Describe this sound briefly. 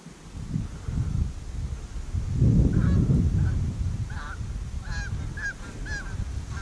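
Canada geese honking.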